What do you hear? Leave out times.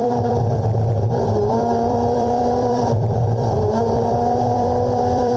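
Craftsman garden tractor engine running steadily while plowing snow, its pitch dipping briefly now and then.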